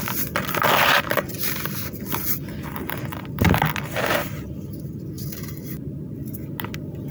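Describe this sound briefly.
Dry sand being crumbled by hand into a plastic tub: irregular soft crackles and sifting, with several louder crunches as lumps break apart, over a steady low hum.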